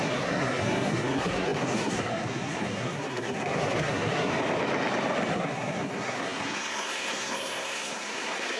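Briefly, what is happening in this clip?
GB Railfreight Class 66 diesel locomotive, a two-stroke V12, approaching and passing close by at the head of a loaded aggregate train.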